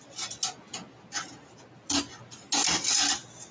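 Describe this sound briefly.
Irregular light clicks and rattles of metal and plastic as wiring and parts are handled inside an open metal desktop computer case.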